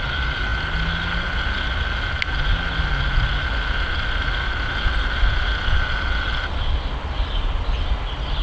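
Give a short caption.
Steady low rumble of a jet airliner cruising high overhead.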